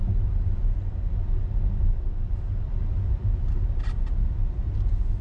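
Steady low rumble of an Audi Q7 on the move, with road and engine noise heard from inside the cabin.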